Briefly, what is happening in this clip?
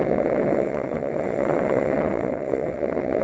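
Steady rushing noise of fast downhill skiing on groomed snow: wind over the camera microphone mixed with the skis carving.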